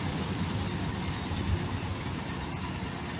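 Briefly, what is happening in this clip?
Combine harvester running while it harvests: a steady engine-and-threshing drone that grows slightly fainter as the machine moves away.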